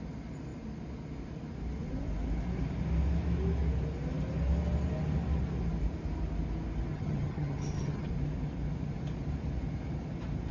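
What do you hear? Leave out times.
Scania L94UB Wright Solar bus on the move, its diesel engine droning steadily.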